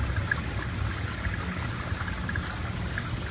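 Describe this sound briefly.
Pond water trickling and splashing steadily.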